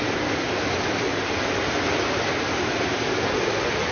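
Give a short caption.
Heavy rain falling onto rainwater that is running over paved ground, with the runoff rushing along. It makes a steady, even hiss of water throughout.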